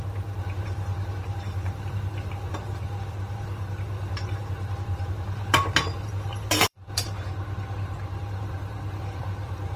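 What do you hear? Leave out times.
Semolina cookies deep-frying in hot oil in a kadai, a steady sizzle of bubbling oil.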